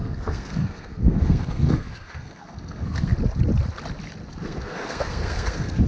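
Wind buffeting the microphone in irregular gusts, over a steady rushing hiss.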